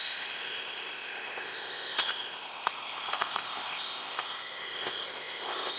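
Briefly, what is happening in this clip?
Small battery-powered gyroscopic RC toy helicopter in flight.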